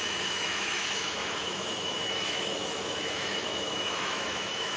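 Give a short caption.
Boost'R Smart hand dryer switching on under a hand.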